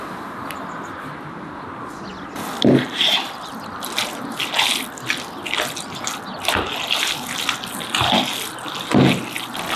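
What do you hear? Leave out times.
Minced pike cutlet mixture being mixed in a plastic bowl: irregular wet squelches and slaps, a few of them much louder.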